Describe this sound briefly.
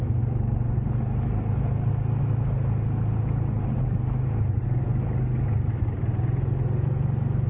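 Motorcycle engine running steadily under way, a constant low hum, with a steady rushing noise of wind and wet road over it.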